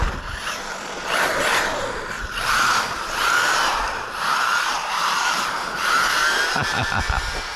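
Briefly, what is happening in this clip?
MJX Hyper Go 1/14-scale RC rally car running on a 2S lipo battery.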